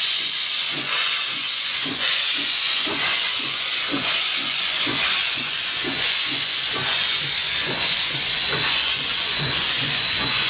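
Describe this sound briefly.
C17 class steam locomotive pulling away: a loud, steady hiss of steam.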